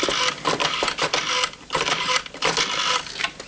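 Black rotary-dial telephone being dialled: the dial is turned and let go several times, each return a quick run of mechanical clicks, with short pauses between digits, stopping about three seconds in.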